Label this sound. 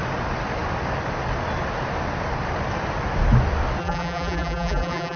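slingshot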